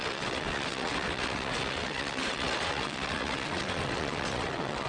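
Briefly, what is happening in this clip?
Freight cars rolling past at trackside: a steady rumble of steel wheels on rail, with scattered clicks as wheels pass over rail joints.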